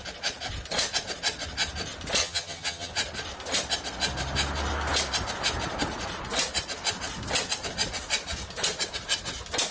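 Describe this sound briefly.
1908 Madison 1 hp stationary engine running, its valve gear and ignition clicking and knocking in a quick, regular rhythm with heavier knocks among them.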